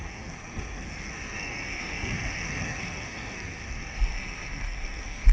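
Sea swell washing and breaking against the base of a rocky cliff, a steady rushing noise, with a short low thump near the end.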